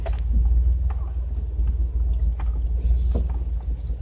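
Jeep's engine running at crawling speed on a rough trail, a steady low rumble, with scattered knocks and rattles from the body and suspension over the bumps.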